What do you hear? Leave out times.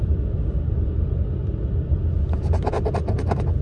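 A coin scraping the coating off a lottery scratch-off ticket.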